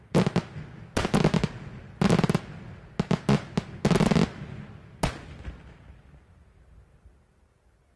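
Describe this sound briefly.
Daytime aerial fireworks.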